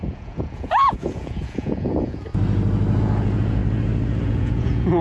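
A short voiced call about half a second in, then, from a sudden cut about two seconds in, a car engine running with a steady low drone.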